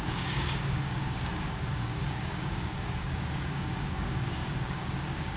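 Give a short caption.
Probat GG150 coffee roaster running with a steady low hum of its fans and motors.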